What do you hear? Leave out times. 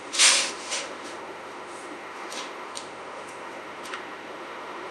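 Scattered clicks and light knocks of hands and small tools working on a keyboard's printed circuit boards.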